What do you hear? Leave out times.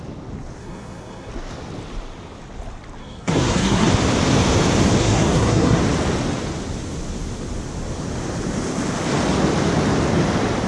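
Small ocean waves breaking and washing up a sandy beach, with wind buffeting the microphone.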